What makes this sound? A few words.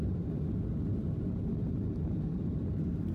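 jet airliner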